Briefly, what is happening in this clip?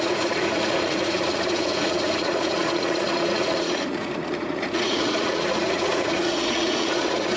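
Power drill with a step bit cutting through a cast-iron brake rotor, boring its fifth lug hole, in a steady, continuous run.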